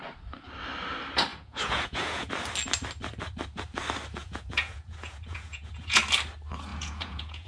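Clicks and knocks of metal parts and hand tools being handled, with a few sharper knocks, as the water pump and idler pulley are refitted to the engine. A steady low hum runs underneath.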